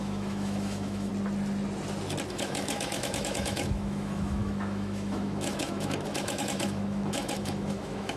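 Industrial straight-stitch sewing machine sewing in three short bursts of rapid stitching, the longest about a second and a half, over the steady hum of its running motor.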